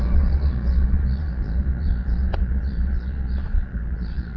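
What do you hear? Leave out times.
Street traffic.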